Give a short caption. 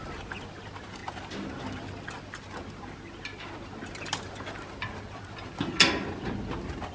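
Captive doves cooing softly in an aviary.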